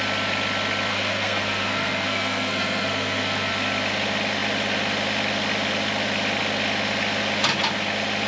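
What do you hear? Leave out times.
Kubota BX2380 compact tractor's three-cylinder diesel engine running steadily while the front loader's hydraulics are worked to mount the bucket.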